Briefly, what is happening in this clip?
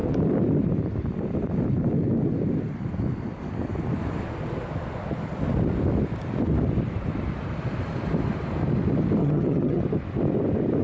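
Strong wind buffeting the microphone.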